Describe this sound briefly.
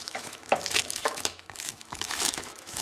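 Clear plastic shrink wrap being torn and peeled off a cardboard box, crinkling in a run of irregular crackles.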